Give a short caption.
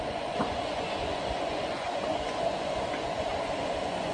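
A Dyson AM06 bladeless desk fan on speed 1 and a Status tower fan running together on their low setting: a faint, steady whirr of moving air.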